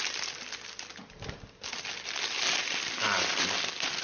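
Clear plastic bag crinkling as hands work it open around a cube puzzle, with a brief lull a little over a second in.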